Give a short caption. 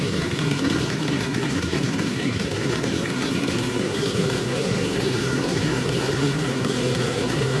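A petrol engine converted to run as a diesel, with its compression raised and a diesel injection pump fitted, running steadily on diesel fuel.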